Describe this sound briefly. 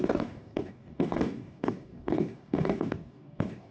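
Daytime aerial fireworks.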